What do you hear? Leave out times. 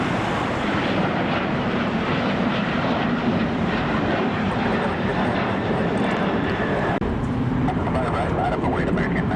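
Jet engine noise of a twin-engine airliner climbing away after takeoff: a loud, steady rush.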